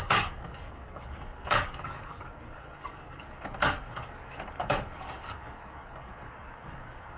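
Sharp clicks and knocks of VHS player parts being handled and set down on a wooden workbench, five in about five seconds, then only faint steady background noise.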